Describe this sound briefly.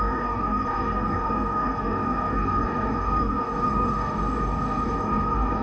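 Underwater scooter (diver propulsion vehicle) motor running steadily with a whine.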